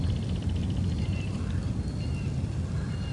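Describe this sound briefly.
Birds singing.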